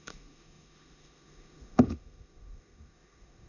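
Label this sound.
knocks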